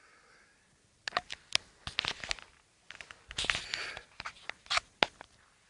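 Handling noise: irregular clicks, crackles and scrapes as the handheld camera is moved about close to its microphone, starting about a second in and stopping shortly before the end.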